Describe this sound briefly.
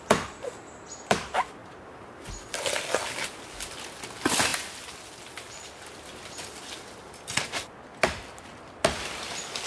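Machete chopping into a fibre-covered trunk.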